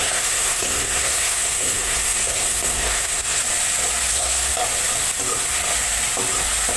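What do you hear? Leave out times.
Onions and tomatoes frying in mustard oil in a steel kadai, sizzling steadily, with a spatula scraping and stirring them against the pan.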